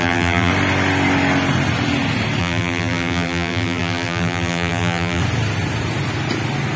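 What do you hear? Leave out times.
A motor vehicle drives through shallow floodwater.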